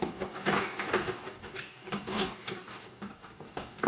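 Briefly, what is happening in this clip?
Cardboard product box being opened by hand: the flaps and a cardboard packaging insert rustle and scrape, with irregular clicks and taps.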